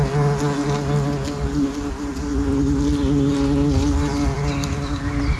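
A flying insect buzzing close by, a faint hum that wavers slightly in pitch, starting just after the beginning and fading near the end.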